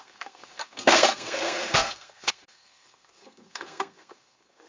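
Hand tools and plastic tool cases being handled and packed away: a loud rattling scrape about a second in, then scattered clicks and knocks.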